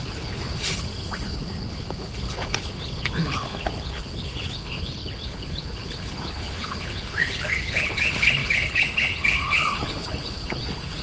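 Outdoor ambience of birds calling: short repeated chirps, then a faster, louder string of notes for a couple of seconds past the middle, over a steady high-pitched insect drone.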